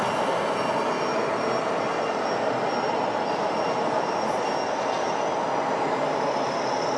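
RC model trucks driving past in convoy: a steady, dense rushing noise with faint high whines running through it.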